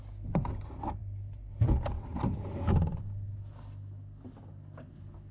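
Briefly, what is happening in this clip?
Eggs being taken from a clear plastic egg tray in a refrigerator: scattered clicks and knocks of plastic.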